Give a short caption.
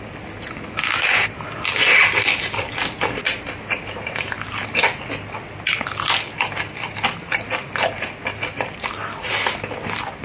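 Close-miked crunching and chewing of crispy deep-fried pork belly (bagnet), eaten in bites: sharp crunches come in irregular clusters with quieter chewing between them.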